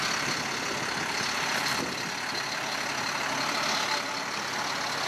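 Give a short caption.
2007 GMC C7500 forestry truck's diesel engine running steadily, with the PTO engaged to drive the hydraulics of the raised Terex Hi-Ranger XT-55 aerial boom.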